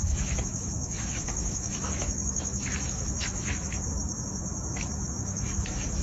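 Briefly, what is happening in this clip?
Crickets chirping steadily at night, with scattered footsteps and a faint low hum underneath.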